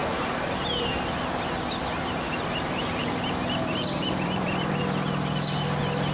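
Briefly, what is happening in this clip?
Gambel's quail chicks peeping.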